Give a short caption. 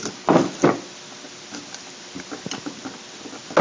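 African grey parrot biting and chewing at a silicone spatula with its beak: faint scattered clicks and small crunches.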